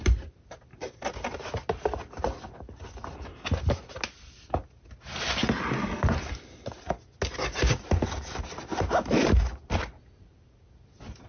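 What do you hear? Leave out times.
Card and paper packaging being handled and slid into sleeves: rustling, scraping slides of card against card, with scattered soft knocks and taps as pieces are set down.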